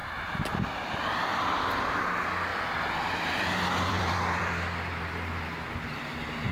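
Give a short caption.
Cars passing on a multi-lane suburban road: steady tyre and engine noise that swells and eases as vehicles go by.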